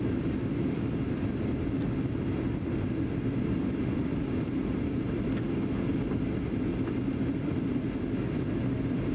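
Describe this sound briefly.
Steady cabin noise inside a Boeing 737-800 airliner during its descent: the jet engines and the air rushing past the fuselage make an even, low drone.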